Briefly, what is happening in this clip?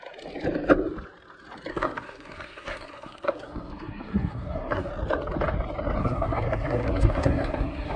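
E-mountain bike riding down a rough trail: tyres rolling and crunching over the ground.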